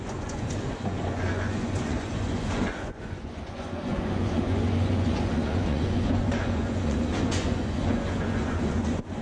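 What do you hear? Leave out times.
Factory machinery, including a nougat-cutting machine, running with a steady low hum and rattling clatter.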